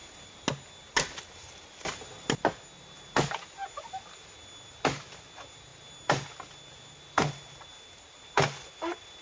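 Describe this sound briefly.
Machete chopping bamboo.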